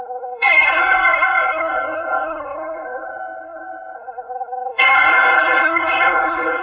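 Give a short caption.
Church bells ringing.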